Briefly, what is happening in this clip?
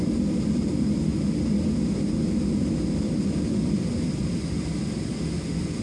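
Cabin noise of a Southwest Airlines Boeing 737 taxiing after landing: the jet engines running at low power as a steady rumble, with a thin high whine over it.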